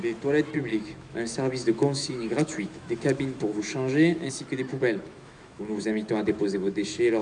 Marseille
Plage du prophète
Ambiance du matin à l'heure de l'ouverture des activités nautiques
France métropolitaine, France, 21 August 2019